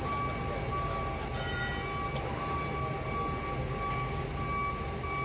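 Steady low rumble of heavy diesel machinery during a ro-ro ferry's vehicle unloading, with a high tone beeping on and off over it.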